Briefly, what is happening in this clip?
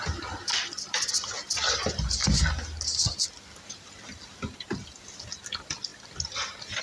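Two puppies play-fighting, with soft mouthing and chewing sounds and small irregular clicks and scuffles of paws and claws on a wooden floor.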